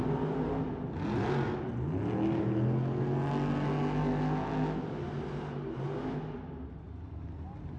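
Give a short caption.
Monster trucks' supercharged V8 engines revving hard during a race.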